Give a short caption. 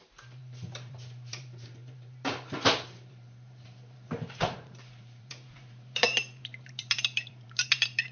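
Metal spoon stirring liquid in a small glass cup, clinking and tapping against the glass at irregular intervals.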